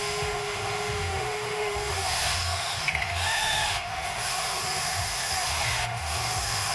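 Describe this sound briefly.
Huina 580 metal RC excavator's electric motors and gear trains whirring as the boom and bucket work the soil.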